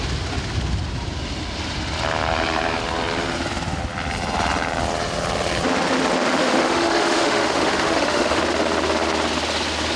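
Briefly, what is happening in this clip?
UH-60 Black Hawk helicopter flying overhead, its rotors and engines running steadily, with the sound changing abruptly a few times.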